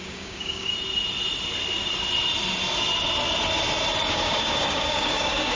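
Delhi Metro train pulling into an elevated station platform, its running noise growing louder with a high, steady squeal from the wheels as it slows. The sound breaks off suddenly near the end.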